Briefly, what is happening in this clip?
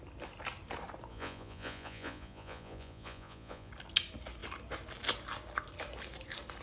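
A person chewing close to the microphone.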